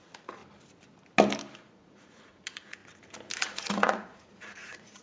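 A yellow plastic Kinder Surprise capsule snapping open with one sharp click a little under one and a half seconds in. After it come lighter clicks and the crinkling of the clear plastic wrapper around the toy inside.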